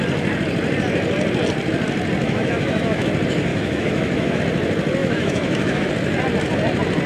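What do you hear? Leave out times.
Crowd of spectators talking in a steady, indistinct murmur with a low rumble underneath.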